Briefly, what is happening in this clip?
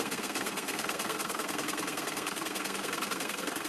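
Sewing machine running at a steady speed.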